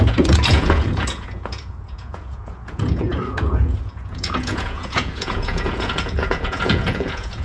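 Steel engine hoist being pushed and shifted in the back of a trailer: irregular metal clanks and knocks, with its lifting chain rattling and its casters rolling.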